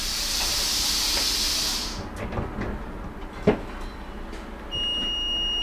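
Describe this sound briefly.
Working sounds of a Vario LF2+ tram heard from the driver's cab.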